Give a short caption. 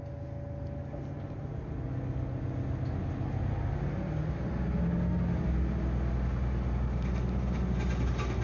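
Inside the cabin of a 2009 New Flyer DE60LFR articulated hybrid bus, its Cummins ISL diesel and Allison EP50 hybrid drive accelerate.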